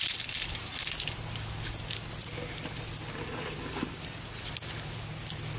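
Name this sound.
cement handling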